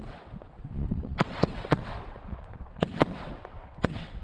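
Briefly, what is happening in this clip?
Black Cat 'Ad Astra' firework cake firing a barrage of shots.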